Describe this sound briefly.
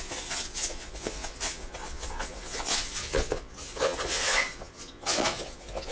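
Plastic shrink-wrap torn and crinkled off a sealed trading card box, with scattered crackles and handling of the box as it is opened.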